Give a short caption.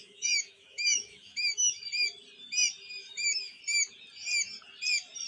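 A crowded brood of quail chicks peeping: many short, shrill chirps overlapping without a break.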